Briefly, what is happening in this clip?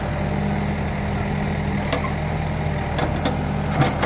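Case 770EX backhoe loader's turbocharged 3.9 L diesel engine running steadily as the machine digs and moves soil, with scattered knocks of earth and rocks.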